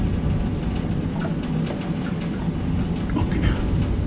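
Scattered light clicks and taps of a wet kitchen knife cutting a sushi roll into pieces on a wooden cutting board, over a steady low murmur from a television in the room.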